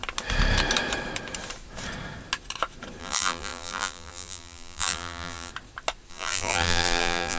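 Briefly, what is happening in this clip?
Scattered clicks, taps and light rustles of plastic model-kit parts and hobby tools being handled, with a few sharp clicks.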